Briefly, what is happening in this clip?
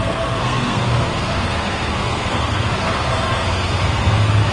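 Steady background rumble and hiss, with a low wavering hum underneath.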